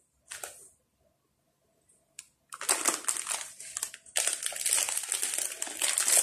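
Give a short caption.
Plastic instant-noodle wrappers and seasoning sachets crinkling as they are handled and torn open.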